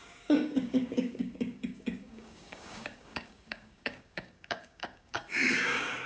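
A man laughing hard and trying to hold it in. About half a second in come rapid pulsing 'ha-ha' laughs, then a string of short, sharp breathy snorts, and near the end a long wheezing breath.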